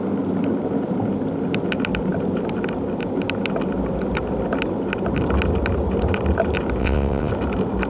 contact microphones in a dead tree trunk
Lithuania, 3 March 2018